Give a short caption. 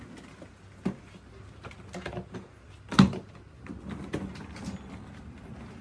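A hotel room door being unlocked with a key card and opened: light clicks and knocks.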